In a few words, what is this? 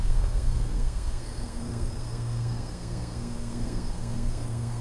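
jet airliner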